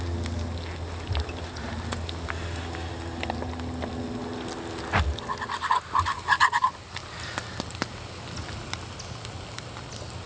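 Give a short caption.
Eggs frying in oil in a pan over a campfire: a steady sizzle with scattered pops and crackles.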